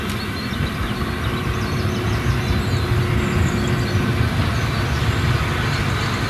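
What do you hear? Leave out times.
A steam train approaching.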